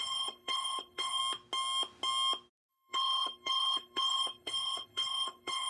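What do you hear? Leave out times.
Alarm-clock beeping signalling that a countdown timer has run out.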